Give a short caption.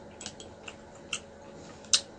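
Close-miked chewing and mouth sounds.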